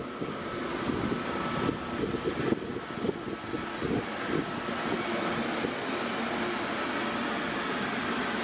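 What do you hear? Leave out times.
Wohlenberg B800B CNC deep-hole boring lathe running under power: a loud, steady mechanical drone from its motors and drives.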